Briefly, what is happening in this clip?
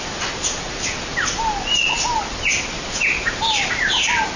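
Several birds calling at once: many quick high chirps and down-slurred notes.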